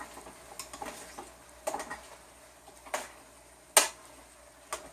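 Spoon stirring tomato paste into browned meat in a stainless steel stockpot, knocking against the pot a few times at uneven intervals, the loudest knock about four seconds in.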